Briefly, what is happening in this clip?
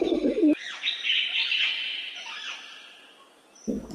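Common emerald dove cooing in low, throaty phrases, with a few higher chirps between them.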